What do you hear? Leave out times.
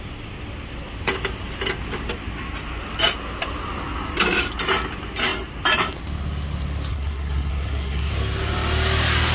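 Roadside street ambience: a steady wash of traffic, with scattered sharp clicks and clinks.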